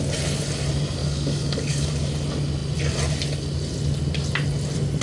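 Green silicone spatula stirring and scraping thick sugary cracked-wheat porridge in a stainless-steel pressure-cooker pot over low heat. A faint sizzle runs throughout, with a few light taps of the spatula on the pot in the second half, over a steady low hum.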